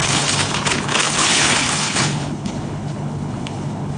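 Rustling of a crisp semi-chanderi saree being handled and unfolded, strongest in the first two seconds and then fading to a few light touches.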